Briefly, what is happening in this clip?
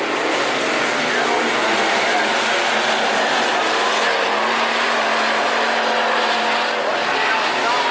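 A pack of dirt-track stock cars racing, their engines running at speed with pitch that rises and falls as they go around the oval.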